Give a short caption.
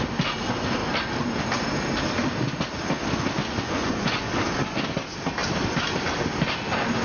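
Indian Railways passenger train of LHB coaches rolling past: a steady rumble of wheels on rail with a rapid clickety-clack of wheels over the rail joints.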